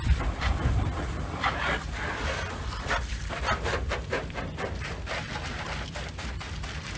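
Garden hose spray nozzle rinsing water over a car's bodywork and glass, a steady hiss of spray on the panels. From about halfway in, the hiss thins out and gives way to a run of short sharp ticks and taps.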